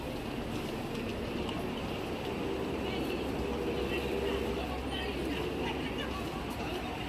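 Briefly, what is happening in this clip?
Busy city street.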